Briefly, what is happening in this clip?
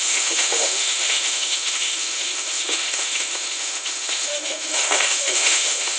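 Tuna chunks frying in hot oil in a nonstick pan, sizzling and spattering because the fish is fatty. A few sharp knocks of the slotted spatula against the pan are heard.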